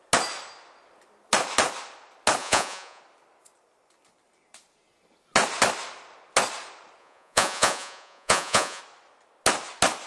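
Gunshots from a practical-shooting stage, fired mostly in quick pairs (double taps) with short pauses between the pairs as the shooter moves from target to target. Each shot has a short echoing tail, and there is a pause of about two seconds near the middle.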